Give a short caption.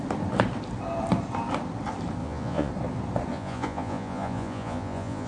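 Metal spoon scraping and tapping against a metal baking tray as it cuts through baked, cheese-crusted spaghetti: a scatter of faint scrapes and clicks.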